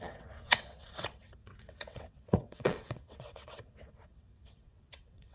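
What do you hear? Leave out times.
Cardboard knife box being handled and opened: light scrapes, rustles and taps of the box.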